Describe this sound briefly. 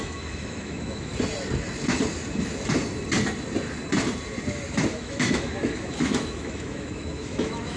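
Passenger coaches rolling past, their wheels knocking over the rail joints in a steady clickety-clack over a low rumble.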